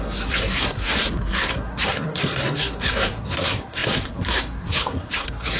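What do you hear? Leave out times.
Camel being milked by hand.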